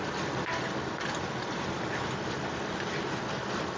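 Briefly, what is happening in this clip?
Sliced pork frying in a stainless steel pan, a steady sizzle, while a metal spoon stirs it, knocking and scraping against the pan now and then, with a few sharper clinks.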